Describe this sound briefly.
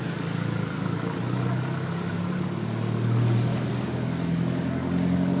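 A vehicle's engine running and revving as it drives up a snow-covered street.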